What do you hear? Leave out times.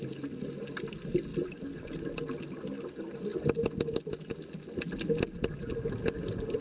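Underwater sound picked up by a submerged camera: a loud low rush of moving water with scattered clicks.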